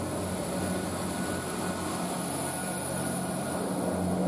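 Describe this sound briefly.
Irish Rail 22000 Class InterCity diesel railcar approaching and passing along the platform, its underfloor diesel engines giving a low steady hum with a high whine over wheel and rail noise.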